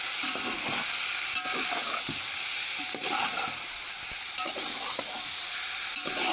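Boneless chicken pieces sizzling as they fry in oil in a steel pot, with a metal slotted spoon scraping and knocking against the pot repeatedly as they are stirred.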